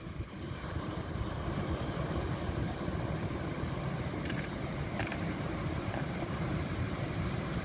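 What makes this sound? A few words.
ocean waves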